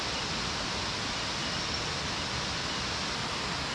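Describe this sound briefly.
Steady rush of a shallow stream running over rocks.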